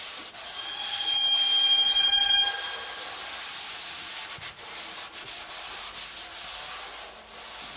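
Objects rubbed and scraped against a prepared stringed instrument and metal, a steady scratchy hiss. About half a second in, a louder high metallic ringing with several overtones sounds for about two seconds and stops suddenly.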